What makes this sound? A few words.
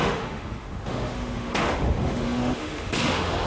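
motorcycle backfire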